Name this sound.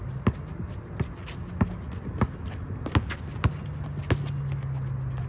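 basketball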